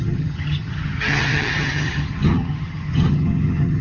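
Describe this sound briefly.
Hino Ranger six-wheel dump truck's diesel engine running steadily.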